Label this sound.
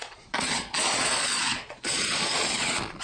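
cordless ratchet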